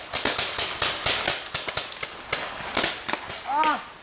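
Paintball markers firing in a game, rapid irregular pops, several a second, with a brief shout just before the end.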